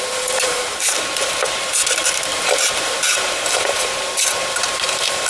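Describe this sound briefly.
Masking tape being pulled off the roll and rubbed down onto carpet: a dozen or so short, faint rasps and clicks at irregular spacing, with soft rubbing between them.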